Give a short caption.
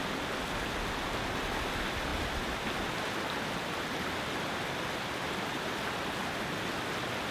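Whitewater river rapids rushing over rocks, a steady, unbroken rush of water.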